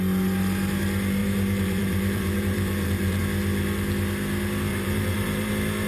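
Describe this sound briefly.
Kawasaki ZX-6RR's 600 cc inline-four engine ridden slowly at low, steady revs.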